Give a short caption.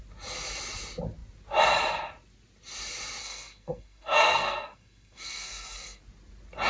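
A man breathing audibly in and out in a slow, steady rhythm.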